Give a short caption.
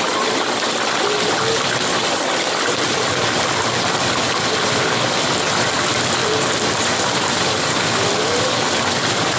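Chicken pieces sizzling in hot oil in a deep frying pan over a gas flame: a steady, even sizzle.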